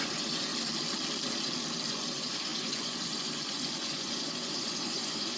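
Butter foaming and sizzling steadily in a cast-iron skillet around a bone-in steak, garlic cloves and rosemary as they pan-fry.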